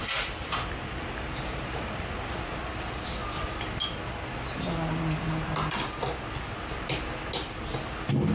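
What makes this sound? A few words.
spoon on plate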